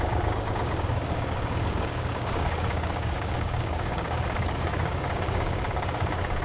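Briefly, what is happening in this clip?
Bukh Juno tractor's diesel engine running steadily as it pulls a plough through stubble, with an uneven low rumble in the first part.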